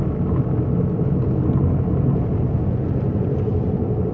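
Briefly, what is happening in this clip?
A car driving, with a steady engine and road rumble.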